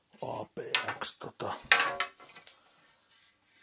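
Composite hockey sticks clattering against each other as one is picked up from the pile, a run of knocks in the first half and one sharp knock near the end.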